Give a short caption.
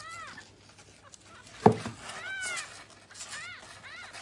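Kitten mewing: several short, high-pitched mews, each rising and falling.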